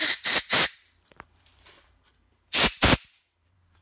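Short blasts of compressed air from a blow gun forced through an Atomizer 3 fuel injector, blowing the leftover methanol out of it as a spray: four quick blasts in the first second, then two more about three seconds in.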